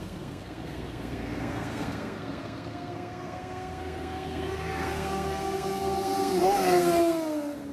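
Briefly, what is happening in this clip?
Kawasaki ZX25R's inline-four engine running at high revs through a Yoshimura aftermarket exhaust as it rides past.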